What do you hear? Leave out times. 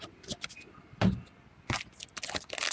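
Trading cards being handled, with a few light taps and clicks.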